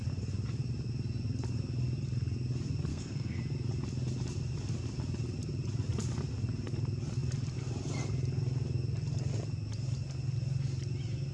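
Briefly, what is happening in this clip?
Steady outdoor background noise: a constant low rumble with a high, even drone over it, a few faint short chirps and light scattered clicks. Nothing from the monkeys stands out.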